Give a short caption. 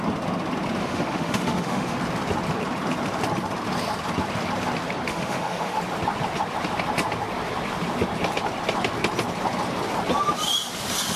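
Ride behind a 7.25-inch gauge miniature steam locomotive: steady running noise with wheels clicking over the rail joints.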